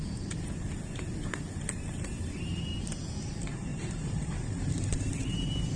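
A cat chewing dry food pellets: faint, sparse crunches, about half a dozen sharp clicks over a quiet background, the loudest about one and a half seconds in. A few faint high chirps sound now and then.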